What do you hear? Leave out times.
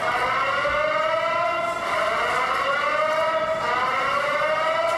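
Alarm sounding a slow whoop.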